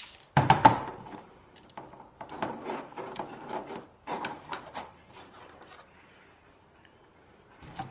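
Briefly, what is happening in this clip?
Self-adjusting wire stripper snapping shut on thin yellow jumper wire.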